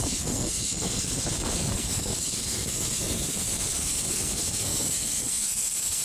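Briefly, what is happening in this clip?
Steam locomotive and its coaches passing close by, with steady steam hissing that grows louder as the engine nears.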